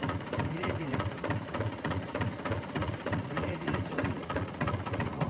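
Tractor diesel engine running at idle, with a steady, rapid knocking beat.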